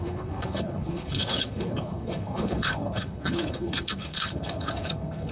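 Irregular light metallic clicks and scrapes of hands working loose parts inside an open Suzuki Raider 150 engine case, around the timing chain and its guide.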